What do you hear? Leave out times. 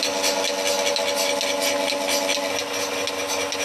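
Portable bucket milking machine running: a steady hum from its vacuum pump.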